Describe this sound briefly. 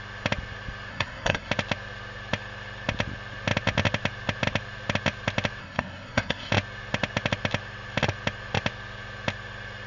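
A LaCie 500 GB 3.5-inch external hard disk copying a large batch of data: its heads seek in irregular sharp clicks, some single, some in dense crackling runs like firecrackers. Under the clicks is a steady hum with a faint high tone.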